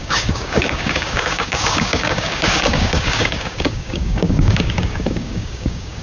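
A cat moving about: quick, irregular soft clicks and taps, busiest in the middle and thinning out near the end.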